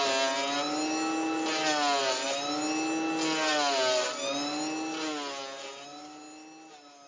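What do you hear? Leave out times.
CAT compact track loader running a forestry mulcher head through brush and small trees.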